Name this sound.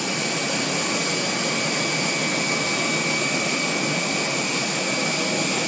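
jet engine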